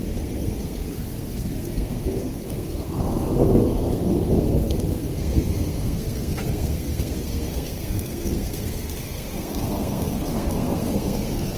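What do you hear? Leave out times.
Heavy rain pouring steadily onto wet pavement with an even hiss, while low rumbles of thunder swell and fade several times.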